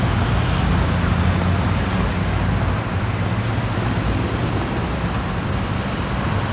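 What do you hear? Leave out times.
Steady city street traffic.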